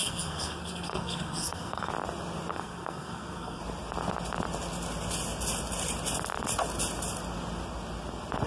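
Footsteps and shuffling on a gravel path: scattered light crunches and clicks, with short clusters about one and a half seconds in, around the middle and near the end.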